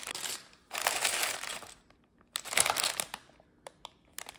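Clear plastic bags of plastic building bricks crinkling as they are handled, in about four bursts with short pauses, and a few light clicks of loose pieces shifting inside.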